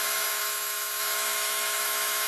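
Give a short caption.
Small vertical belt sander running with a steady motor hum while the steel nail file of a multitool is ground against the belt, shaping it into an awl. The grinding hiss stops and starts as the steel is pressed on and lifted off in repeated passes, with several short pauses.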